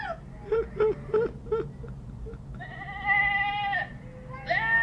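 A man laughing hard: high-pitched squealing wheezes, each held about a second, with a few short chuckles in between.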